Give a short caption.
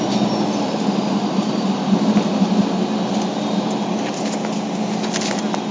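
Inside an airport apron bus on the move: the steady drone of its engine and tyres, with scattered rattles and knocks from the cabin fittings.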